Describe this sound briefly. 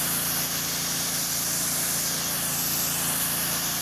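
Pressure washer wand spraying a high-pressure jet of water onto an area rug: a steady hiss of spray over the constant hum of the machine.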